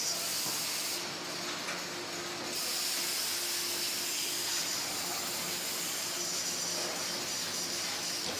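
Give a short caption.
Steady machinery din on an aluminum cookware production line: a constant hiss with a low hum underneath and a high whine that comes and goes.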